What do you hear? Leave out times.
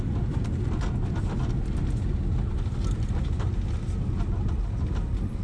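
Inside the cabin of an Airbus A330 rolling on the ground after landing: a steady, loud low rumble from the engines and the wheels on the concrete.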